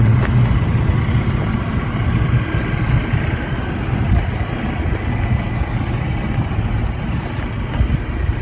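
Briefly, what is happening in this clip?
Street traffic.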